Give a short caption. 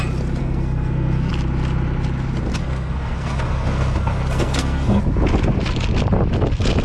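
Clicks, scrapes and crinkling plastic as solar rack hardware and a pump part are handled and unwrapped, over a steady low engine hum.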